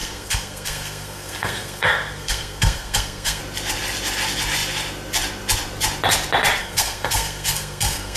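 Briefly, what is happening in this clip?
Granite mortar and pestle pounding dried red chilli and grated coconut into sambol.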